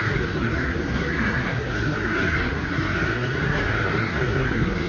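Birds calling continuously in the background, a steady chorus of wavering calls, over a low steady rumble of outdoor noise.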